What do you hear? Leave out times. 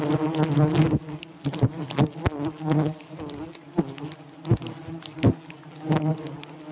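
A disturbed colony of wasps buzzing loudly and steadily around its nest, just cut down and stuffed into a woven plastic sack. Over the drone, the sack crinkles and rustles as gloved hands grip it and tie it shut.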